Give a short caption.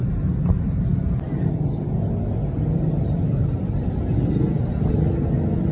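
Steady low rumble of a running engine.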